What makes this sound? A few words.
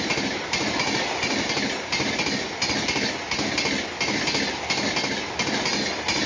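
train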